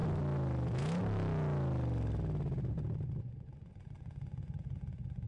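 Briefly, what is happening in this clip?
2010 Chevrolet Camaro SS's 6.2-litre V8 through a Borla exhaust, cold-started.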